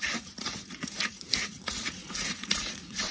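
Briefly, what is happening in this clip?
Black pepper being added by hand over a bowl of crushed garlic and dry spices.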